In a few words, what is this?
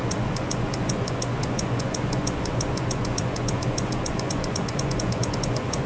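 clicks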